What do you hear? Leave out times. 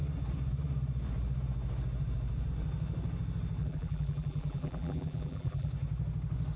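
Honda CB500X's parallel-twin engine running with a steady low throb.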